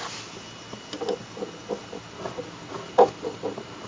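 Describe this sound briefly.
Irregular clicks and taps of a screwdriver working a hose clamp tight around a fuel pump boot.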